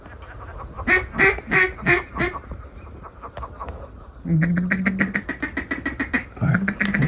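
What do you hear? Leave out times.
Ducks quacking.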